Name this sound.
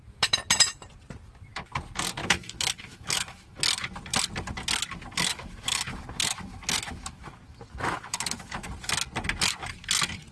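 ratchet wrench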